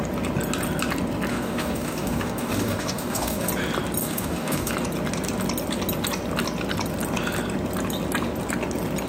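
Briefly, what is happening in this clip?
A dog licking and chewing soft frosted cake: a continuous run of small, irregular wet clicks and smacks from tongue and mouth.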